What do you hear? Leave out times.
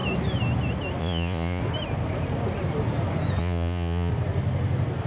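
Steady street traffic rumble.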